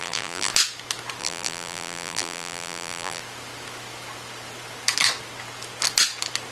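Long-nosed utility lighter being clicked to light an alcohol burner: sharp single clicks of its ignition trigger, a loud one just under a second in and a pair about 5 and 6 seconds in, with fainter ticks between.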